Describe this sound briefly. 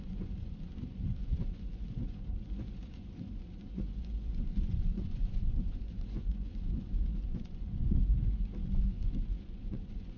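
Rain and city street traffic, heavy with low rumble and a faint steady hiss.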